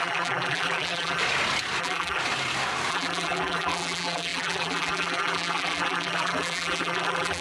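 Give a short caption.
Jansen BX-62RS tractor-mounted wood chipper running off a tractor, chipping branches.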